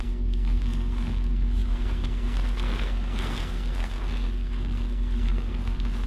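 Crinkly rustling of a nylon camping tarp being unfolded and shaken out on grass, busiest about two and a half to three and a half seconds in, over a steady low hum.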